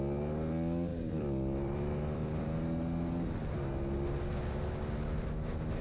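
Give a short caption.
Coolster 125cc pit bike's single-cylinder four-stroke engine accelerating hard.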